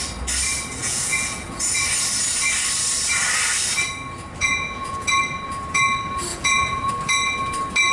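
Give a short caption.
Commuter train pulling into a station and slowing to a stop. A rush of rolling noise comes first.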